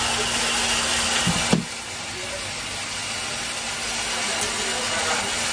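Steady background hiss and hum, with two dull knocks about one and a half seconds in from the phone being handled, after which the hiss drops away sharply and slowly returns.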